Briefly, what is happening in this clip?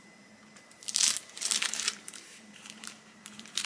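Paper wrapper of a round soft cheese being opened and handled, crinkling and rustling in a series of short bursts.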